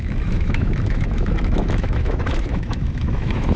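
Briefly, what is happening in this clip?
Downhill mountain bike ridden fast over a dry, rocky dirt trail: wind rushing over the microphone, tyres rumbling on the ground, and scattered sharp knocks and rattles of the bike over bumps and drops.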